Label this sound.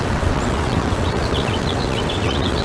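songbird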